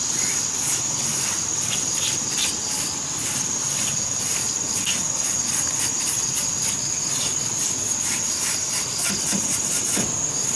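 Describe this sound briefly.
Steady high-pitched insect drone.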